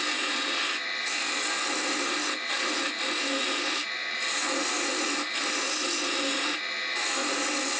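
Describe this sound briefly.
Wood lathe spinning a goblet blank while a hand-held turning tool cuts its thin stem: a steady hiss of cutting over the lathe's hum, broken by many short gaps where the tool lifts off the wood.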